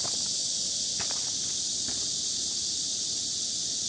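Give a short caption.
Steady high-pitched insect chorus, with a few scattered clicks of stones and footsteps on a rocky riverbank.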